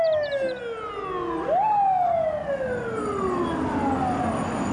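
Fire truck siren wailing: a falling tone that drops for about two seconds, rises sharply again just under two seconds in, then winds slowly down for nearly three seconds.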